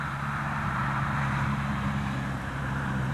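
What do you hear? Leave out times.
Road traffic passing close by: a steady traffic roar.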